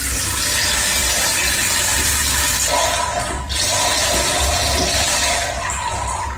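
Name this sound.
running water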